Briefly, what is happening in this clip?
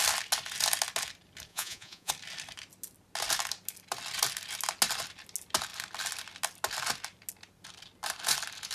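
Small transparent plastic beads rattling and clicking against each other and the plastic organizer case as hands sweep and scoop through them, in irregular bursts with brief pauses between.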